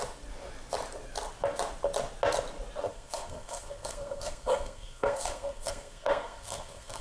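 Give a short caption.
Chef's knife chopping green onions on a plastic cutting board: a run of sharp, irregular taps as the blade strikes the board.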